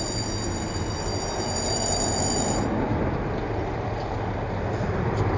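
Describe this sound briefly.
General Dynamics F-16 Fighting Falcon and Boeing AH-64 Apache helicopter flying past together: a steady jet roar mixed with the helicopter's rotor.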